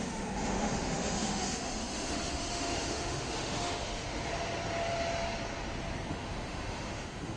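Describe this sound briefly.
Airbus A319-114 airliner's CFM56 turbofan engines on final approach, passing low overhead.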